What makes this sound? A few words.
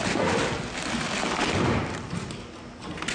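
stage props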